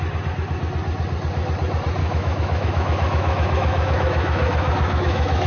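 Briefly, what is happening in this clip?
Diesel engine of a three-wheeled công nông farm truck running under way with an even, rapid beat of firing strokes.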